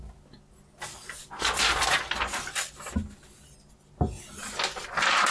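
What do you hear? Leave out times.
A few short steel-on-stone strokes of a chef's knife across a diamond sharpening stone.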